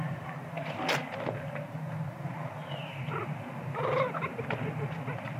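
Young macaque calling: a short falling squeal about two and a half seconds in, then a brief cry a second later. A sharp snap comes about half a second in, with the scuffle of monkeys moving over dry leaves.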